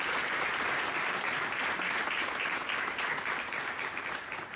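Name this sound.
applause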